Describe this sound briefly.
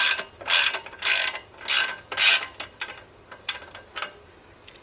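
Hand tool working the bolt that holds the baffle insert in a Yoshimura muffler on a Honda CB400Four, making sharp metallic clicks.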